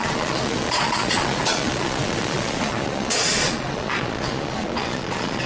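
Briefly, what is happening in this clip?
Metal spoon clinking and scraping against small stainless steel saucepans on a commercial range, over a steady kitchen roar.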